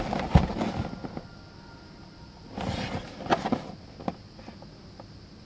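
Hands gripping and turning a cardboard box: two short spells of scraping, rubbing and tapping on the cardboard, one at the start and one about two and a half seconds in, with a few single light taps, over a faint steady hiss.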